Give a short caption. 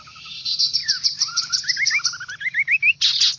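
Kaso-kaso birds (chestnut-capped babblers) calling noisily: repeated rapid rattling trills traded with rising-and-falling whistled notes, the busy chatter used as a lure recording for trapping these birds.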